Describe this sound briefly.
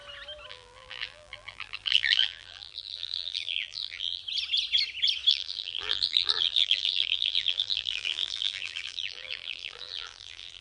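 Wild birds of open grassland chirping and calling, in several separate field recordings cut together. Busy high twittering and chirping fills most of it.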